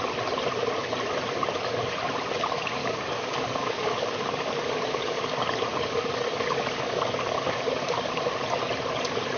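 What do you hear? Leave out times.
Small rocky mountain stream running steadily, a constant water sound.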